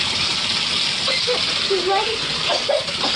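Bathtub filling from the tap: a steady, even rush of running water throughout, with a child's voice breaking in briefly a couple of times.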